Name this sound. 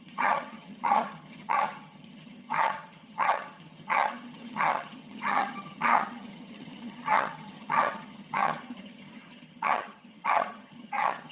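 dog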